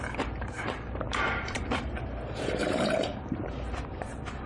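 Close-up eating sounds: a metal spoon clicking and scraping irregularly against a black earthenware bowl held at the mouth, with slurping and chewing of rice soaked in galbitang broth. A longer, louder stretch of slurping comes about three seconds in.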